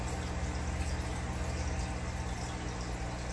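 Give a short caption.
Aquarium water bubbling and trickling steadily, over a low steady hum.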